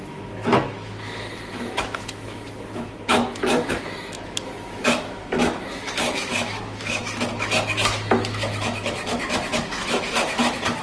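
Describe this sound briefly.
Hand-held blade scraping fletching vanes and glue off an arrow shaft.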